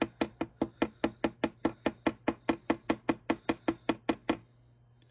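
Ball-peen end of a chasing hammer lightly tapping a wire rivet against a steel bench block, peening the rivet head over the copper sheet. Quick even taps, about six a second, that stop about four seconds in.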